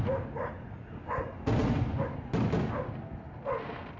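Aerial fireworks shells bursting with loud booms, about four in the space of a few seconds. Between the booms a dog barks repeatedly.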